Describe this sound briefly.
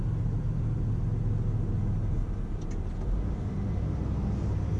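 Scania R450 truck under way: the diesel engine runs under a steady low rumble of road noise, its note rising and falling a few times as the revs change. A single sharp click late on.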